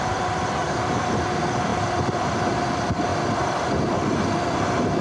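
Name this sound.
electric motorbike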